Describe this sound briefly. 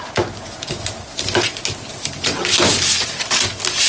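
Paper and cardstock being handled on a cutting mat: irregular rustles and light slaps as sheets are lifted, shuffled and laid down.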